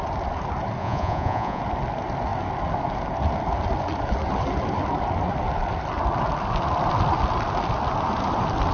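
Strong wind buffeting the microphone in irregular low rumbles, over a steady rushing hiss.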